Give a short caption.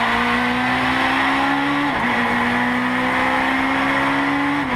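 Honda S2000 race car's engine heard from inside the cabin on a fast lap.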